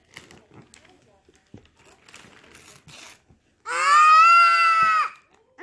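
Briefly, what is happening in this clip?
Gift wrapping paper being crinkled and torn off a large box by a baby, with short child vocal sounds.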